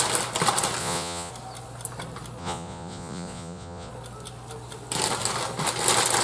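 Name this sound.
plastic bag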